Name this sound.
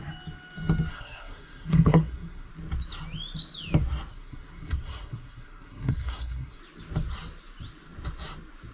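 knocking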